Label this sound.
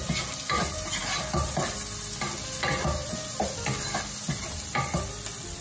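stirring food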